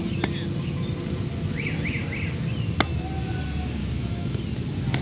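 Sharp knocks of a cricket ball on a bat in practice nets: two light ones about half a second apart, then a crisp one about three seconds in, the loudest, and another near the end. A steady low rumble runs underneath.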